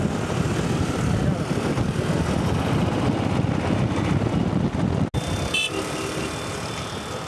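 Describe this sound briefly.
Riding a motorbike in road traffic: a small two-wheeler engine and road noise with wind on the microphone.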